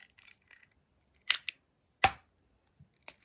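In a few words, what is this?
egg whisking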